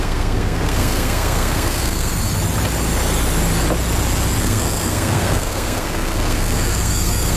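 Boat engine running steadily at trolling speed, with rushing water from the wake and wind.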